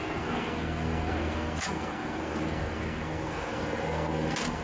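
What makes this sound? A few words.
machine hum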